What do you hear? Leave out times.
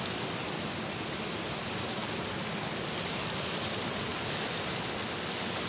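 A fast mountain river running through whitewater rapids: a steady, unbroken rush of churning water.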